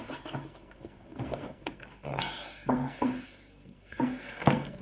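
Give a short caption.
Hands handling small plastic model parts and tools: scattered light clicks and knocks.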